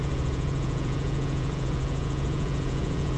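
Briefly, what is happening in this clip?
Helicopter in flight: the engine and rotor make a loud, steady drone that holds unchanged throughout.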